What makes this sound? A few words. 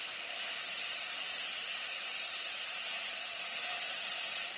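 steam locomotive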